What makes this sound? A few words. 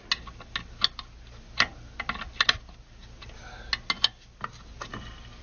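hand tools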